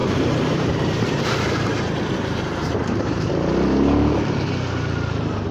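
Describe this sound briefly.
Honda Forza 300 scooter's single-cylinder engine pulling away.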